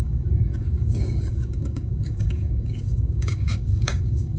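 Trading cards being handled and slid past one another in the hand: a few scattered light clicks and rubs, the sharpest about four seconds in, over a low steady hum.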